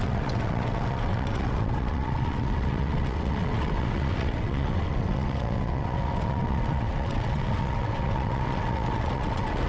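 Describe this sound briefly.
A vehicle on the move: a steady low rumble with a faint whine that drifts slightly in pitch.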